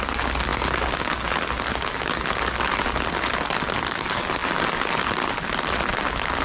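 Rain falling steadily on a wet street, an even hiss with many small sharp drop ticks throughout.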